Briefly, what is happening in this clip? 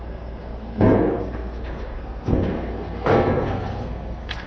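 Top-load washing machine cabinet knocking and thudding as it is tipped and wheeled on a hand truck over a concrete floor: several sharp knocks.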